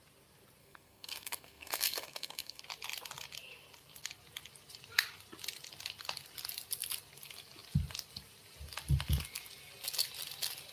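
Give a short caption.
Sliced onions frying in oil in the pot of a mini electric cooker.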